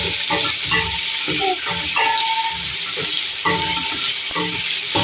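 Beef and sliced red onions sizzling in hot oil in a stainless steel pot. A wooden spoon stirs them in quick, regular strokes, scraping the bottom of the pot.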